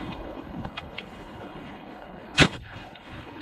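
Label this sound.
shotgun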